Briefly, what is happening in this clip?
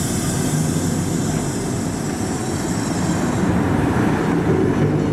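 Iyotetsu street tram No. 70 moving off from a stop and running past close by, with a steady low hum from its running gear.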